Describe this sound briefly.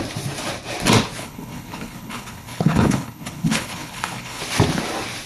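Cardboard boxes being handled and opened: a knife scraping through packing tape and cardboard flaps rubbing and rustling, with a few sharp knocks as boxes are bumped and set down.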